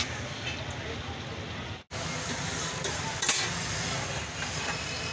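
Egg and shami patties sizzling steadily on a flat street-food griddle, with a few sharp clicks of a metal spatula against the plate.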